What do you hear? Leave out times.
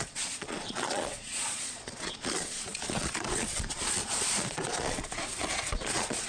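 A cardboard shipping box is cut open with a pocket knife and its flaps pulled back.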